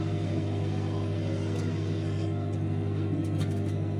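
Microwave oven running: a steady low electrical hum, with a few faint clicks partway through.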